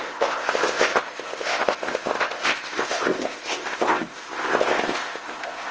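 Irregular rustling and crackling of dry leaves and twigs, like footsteps moving quickly through dry brush, with a longer, fuller rustle about four and a half seconds in.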